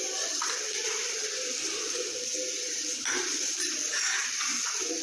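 Onions and green chilies sizzling steadily in hot oil in a steel kadai, with one short tap of the slotted spatula about three seconds in.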